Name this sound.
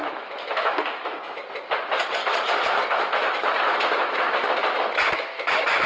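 clicking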